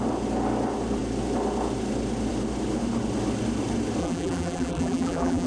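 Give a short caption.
Hyundai Genesis Coupe's 3.8-litre V6 idling steadily through a muffler-delete exhaust, just after an intake manifold riser has been fitted.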